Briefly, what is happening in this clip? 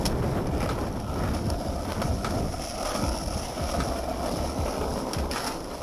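Skateboard wheels rolling over rough asphalt: a steady, loud rumble, with a few sharp clacks along the way.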